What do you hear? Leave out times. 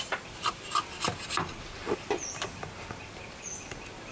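Billhook machete chopping and splitting bamboo against a wooden block.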